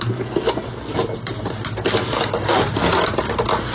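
Metal zipper on a stiff leather bag being unzipped in short, uneven pulls: a run of small clicks, with a denser rasp about two and a half seconds in, along with the knocks of the bag being handled.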